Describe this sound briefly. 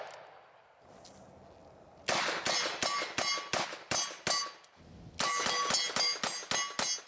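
Smith & Wesson 686-6 .357 Magnum revolver fired.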